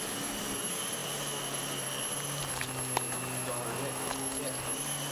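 Dyson DC15 'The Ball' bagless upright vacuum cleaner running steadily, a high motor whine over rushing air. A small click comes about three seconds in.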